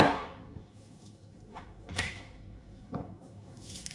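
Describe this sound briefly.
Food preparation on a plastic cutting board.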